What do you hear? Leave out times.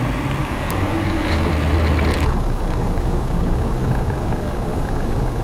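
Car engine and road noise heard from inside the cabin through a dashcam's microphone, a low hum that steps up and down in pitch.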